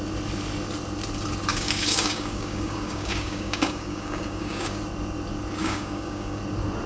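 A steady low hum with a handful of light clicks and scrapes from a metal spoon on a ceramic plate. There is a longer scratchy noise about two seconds in, and the sound fades out at the very end.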